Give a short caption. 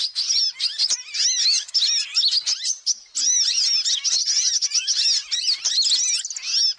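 Dense, unbroken high-pitched chirping and fast twittering trills of small birds: a sunbird lure recording that layers the calls of several sunbird species.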